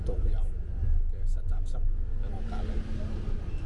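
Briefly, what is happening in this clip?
Tour coach driving, heard from inside the passenger cabin: a loud, steady low rumble of engine and road noise.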